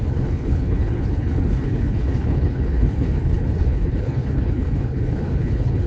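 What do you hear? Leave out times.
Steady low rumble of a car driving along a paved road: engine and tyre noise at an even cruising pace.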